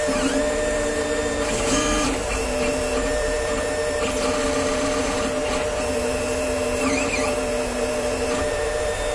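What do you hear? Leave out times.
Alfawise U10 FDM 3D printer printing.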